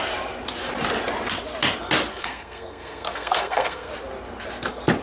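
Scattered light clicks and knocks of kitchen handling, with a faint rustle behind them.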